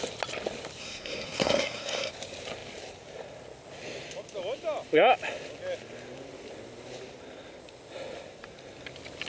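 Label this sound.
engine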